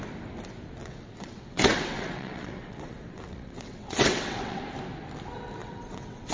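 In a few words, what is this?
drill team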